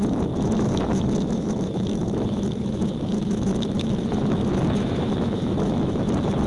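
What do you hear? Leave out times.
Wind rushing over the microphone of a camera on a moving road bicycle, with tyre and road noise.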